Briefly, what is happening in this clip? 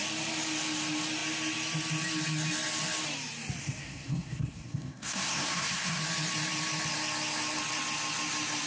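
An electric motor-driven shop machine running with a steady whine.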